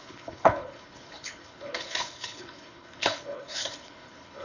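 Close-up eating sounds: a scatter of short clicks and smacks from chewing and from a small sauce bowl and spoon being handled. The sharpest click comes about half a second in.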